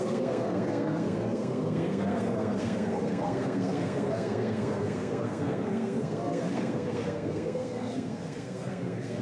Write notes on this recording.
Vor einem Konzert. Tascam DA-P1 7 TLM 103